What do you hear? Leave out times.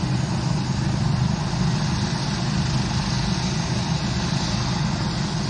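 Airbus H145 helicopter running on the ground before lift-off, its twin turbine engines and rotor giving a steady high whine over a low drone.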